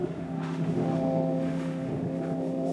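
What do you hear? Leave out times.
Supercharged Mercury Racing 525 V8 of a Hallett 240 Open Bow running at a steady pitch.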